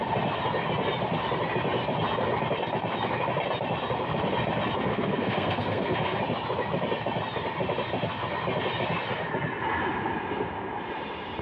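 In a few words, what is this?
train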